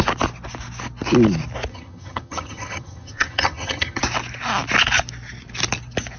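Cardboard and paper packaging of an AirPods Pro box being handled while parts are pulled out of the inner tray: irregular scraping and rustling with several sharp clicks. The loudest click is about three seconds in, and a longer rustle follows near the end.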